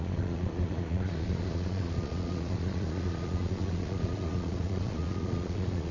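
Caterpillar C13 ACERT diesel engine of a NABI 40-SFW transit bus running steadily, heard from the rear seats inside the bus, close to the engine. A high hiss comes in about a second in and drops away shortly before the end, with a faint thin whine coming and going over it.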